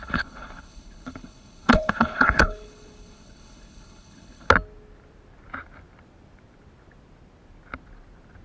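Hard knocks against a plastic kayak close to the microphone: four in quick succession about one and a half seconds in and one more about four and a half seconds in, a couple with a short hollow ring, then a few faint taps.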